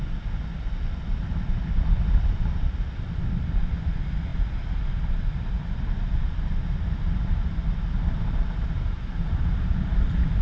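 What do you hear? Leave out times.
Wind buffeting the microphone as a steady, uneven low rumble, with an even hiss above it.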